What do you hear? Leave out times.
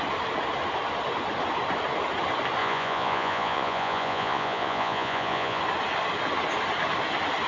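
Passenger coaches of an express train running past at speed, their wheels rattling and clattering over the track.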